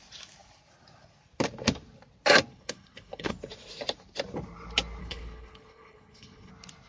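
Key clicking and rattling in the ignition lock of a Mercedes W210 E320, a quick string of clicks, then the ignition switching on about two-thirds of the way in, with a faint steady electrical hum.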